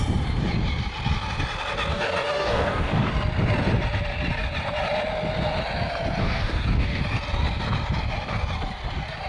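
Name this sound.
RC truck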